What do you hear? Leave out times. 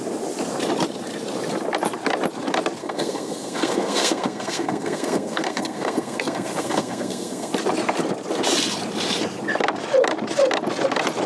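Summer toboggan sled running down a fibreglass trough track: a steady rumbling scrape of the sled in the channel.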